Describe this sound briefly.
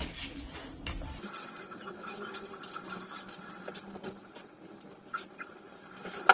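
Bull terrier shaking and thrashing a plush toy.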